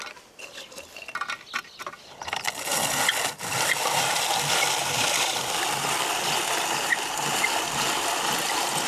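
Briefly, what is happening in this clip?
A few light knocks and clicks of things handled on a wooden table.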